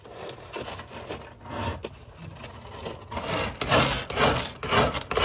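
Munchkin cat's paws scratching and raking cat litter to cover its droppings: rasping strokes, faint at first, then louder from about three seconds in at roughly two strokes a second.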